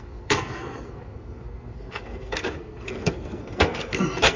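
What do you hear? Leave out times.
Gloved hands pulling and rustling electrical wires free from an air-conditioning condenser's control box, with scattered clicks and taps as the wires and fittings knock against the metal cabinet.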